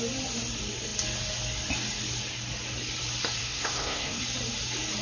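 Onions and red peppers sizzling steadily as they sauté in a pot, with a few light clicks.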